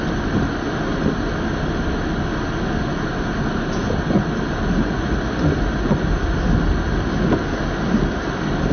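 Steady low rumble and hiss inside a Land Rover LR4's cabin with its engine running, with a few faint scattered ticks.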